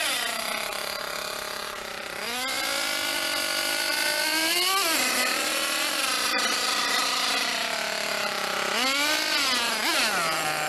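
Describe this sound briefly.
Kyosho Nitro Mad Crusher 1/8-scale RC monster truck's small nitro (glow-fuel) two-stroke engine revving up and down in several bursts as the truck is driven.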